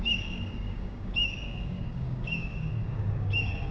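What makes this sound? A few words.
whistle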